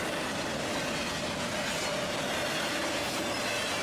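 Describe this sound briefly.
CSX double-stack intermodal freight train rolling past, its wheels clattering over the rail joints, with a steady squeal running under the rumble.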